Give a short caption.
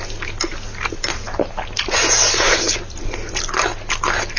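Close-miked eating sounds: wet chewing and lip smacks on soft wontons in oily sauce, with chopsticks clicking and food squishing as they are worked through the sauce on the plate.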